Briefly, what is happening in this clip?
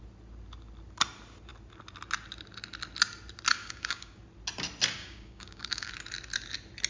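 Close-up crackling and irregular clicking as a rubber pineapple squishy toy is cut open with scissors and pulled and squeezed by hand.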